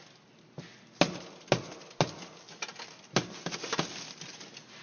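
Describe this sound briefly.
A car side window of tempered glass shatters under a center punch.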